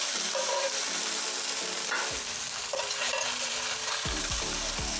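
Seared bone-in chicken breasts sizzling in hot oil in a pan, with a few light clicks of metal tongs as the pieces are lifted out onto a plate.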